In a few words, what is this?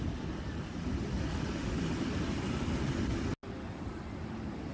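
surf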